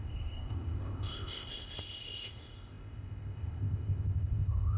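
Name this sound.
motorcycle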